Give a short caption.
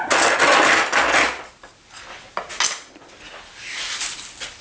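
Workbench handling noises: clinking and scraping as a metal bar clamp is loosened and taken off a pine board.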